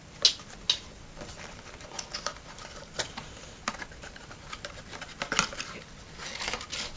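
Hands handling and opening a cardboard sunglasses box: scattered light taps, scrapes and rustles of cardboard and paper.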